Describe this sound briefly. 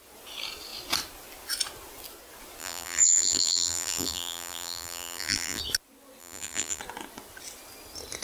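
Small handmade whittling knife cutting into dry branch wood.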